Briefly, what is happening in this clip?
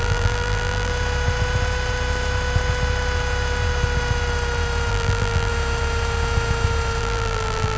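Piper Warrior's four-cylinder Lycoming engine heard through the headset intercom feed while taxiing: a steady whine over a low rumble.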